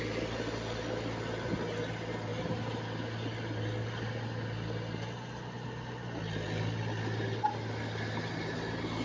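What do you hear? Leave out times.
Diesel engine of a D20P small crawler bulldozer running steadily while it pushes soil.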